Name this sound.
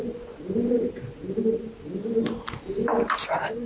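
pigeon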